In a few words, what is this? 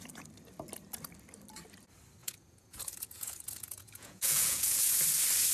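aluminium foil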